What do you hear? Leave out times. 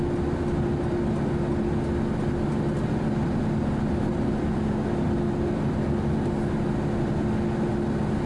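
Steady engine and road noise heard from inside a vehicle driving at an even speed, with a constant low hum.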